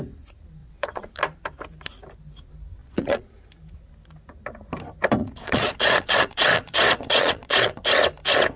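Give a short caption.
Scattered knocks, clicks and a short metal scrape as a car battery is handled in its tray.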